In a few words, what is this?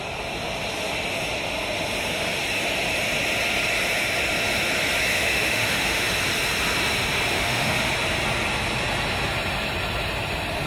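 jet engine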